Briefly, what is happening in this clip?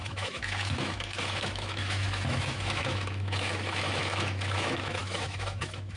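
Plastic packets of frozen food crinkling and rustling as they are handled and stacked into a plastic freezer drawer, with a few soft knocks. A steady low hum runs underneath.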